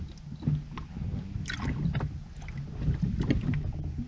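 Small waves slapping and lapping against the hull of an inflatable boat, with wind on the microphone and a few irregular knocks.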